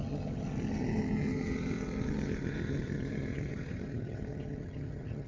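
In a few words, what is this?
motor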